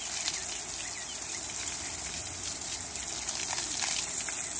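Garden hose spraying a steady jet of water that splashes onto alpacas' wool and the grass.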